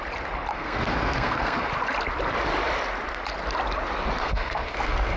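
Shallow sea water lapping and splashing close to the microphone, with scattered small clicks and a low rumble underneath.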